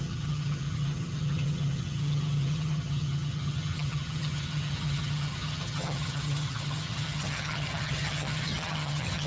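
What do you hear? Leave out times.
Steady low roar, typical of a gas burner under a wok, with a metal spatula scraping against the wok.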